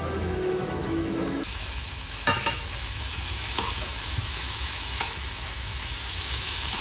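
Sliced potatoes sizzling in oil in a non-stick frying pan, starting abruptly about a second in. A spoon stirring them clicks and scrapes against the pan several times.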